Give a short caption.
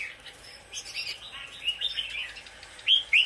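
Caged songbirds chirping: a run of short, quick notes that slide up and down.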